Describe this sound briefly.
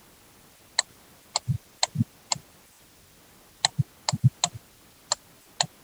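About twenty faint, irregular clicks and taps of a stylus on a tablet screen during handwriting.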